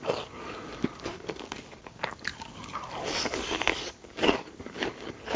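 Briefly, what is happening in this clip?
Close-miked crunchy biting and chewing of food, a run of irregular short crunches.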